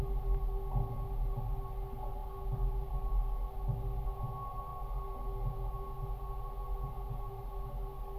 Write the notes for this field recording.
Abandoned gas station. Geophone on pillar holding the roof